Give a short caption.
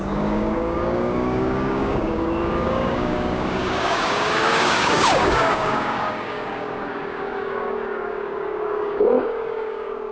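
Twin-turbo V6 of a heavily modified Nissan R35 GT-R revving and accelerating hard, its pitch climbing again and again as it pulls up through the gears.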